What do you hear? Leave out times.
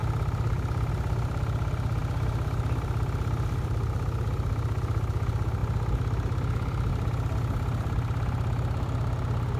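Small 15-horsepower tractor engine running steadily under load, at full throttle, driving a Chuvash-made rotary mower as it cuts a tall green crop.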